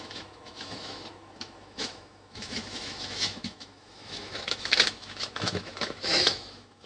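Rummaging through seasoning packets in the kitchen: irregular rustling of paper and plastic packets with light knocks and clicks.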